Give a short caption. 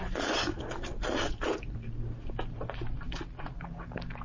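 Close-miked eating: biting into and chewing the meat off a braised drumstick, in clusters of loud mouth sounds with quieter gaps between.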